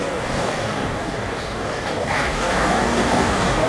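Street traffic: motor vehicle engines running under a steady rush of road noise, with a brief brighter hiss a little past halfway.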